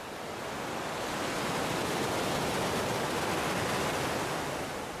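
Ocean surf: the rush of a breaking wave that swells up to a peak about midway and then fades away.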